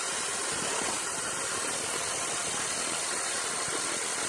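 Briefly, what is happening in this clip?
A few scattered knocks and clinks.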